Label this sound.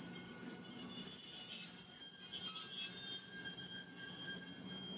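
train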